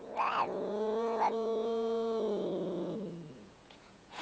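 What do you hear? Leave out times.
An angry white Scottish Fold cat threatening.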